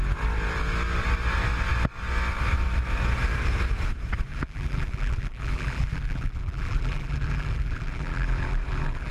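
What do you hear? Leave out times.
Polaris RZR 900 side-by-side engine running on the move, its pitch repeatedly rising and falling with the throttle over a heavy low rumble. Sharp knocks and rattles come now and then as it rides over a rough dirt track.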